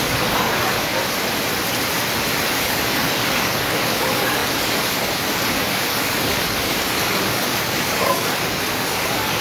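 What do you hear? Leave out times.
Heavy rain falling steadily on a corrugated metal roof and the surrounding foliage, with runoff pouring off the roof edge: an even, unbroken rush.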